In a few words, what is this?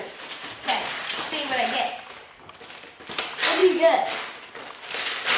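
children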